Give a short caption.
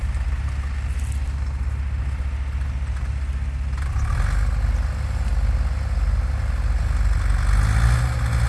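Compact tractor's diesel engine running steadily under load while driving a rotary tiller through the soil, with a strong deep hum.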